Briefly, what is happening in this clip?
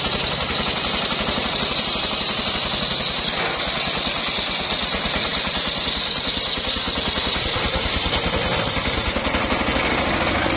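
Engine-driven homemade circular saw bench running steadily, its blade ripping lengthwise through a log.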